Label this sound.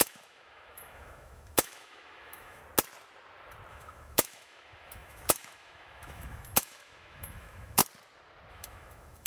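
rifle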